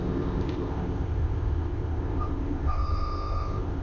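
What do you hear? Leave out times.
Heavy rotator tow truck's engine and hydraulics running as the winch control levers are worked.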